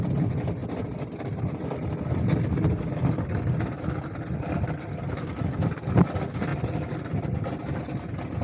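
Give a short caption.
Ice skate blades gliding over rough lake ice: a steady low rumble and hiss, with a few sharp ticks and wind on the microphone.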